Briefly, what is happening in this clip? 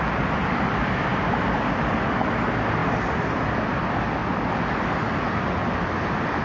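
Steady engine noise with a constant rushing hiss.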